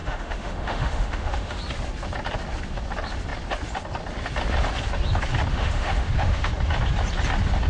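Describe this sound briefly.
Ride noise from a bicycle on a snowy winter path: wind rumbling on the microphone, with a steady run of rattles and clicks as the bike rolls over rough ground.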